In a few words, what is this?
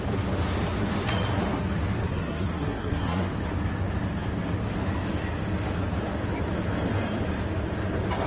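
freight train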